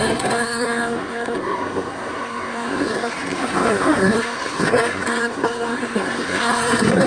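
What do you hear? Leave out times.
Radio-controlled monster trucks racing on a dirt track: motor whine and tyres churning through dirt over a steady hiss, with a few sharp knocks as they land jumps.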